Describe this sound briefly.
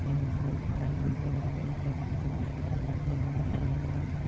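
Steady low rumble of a Class 350 Desiro electric multiple unit running along the line, heard from inside the passenger carriage.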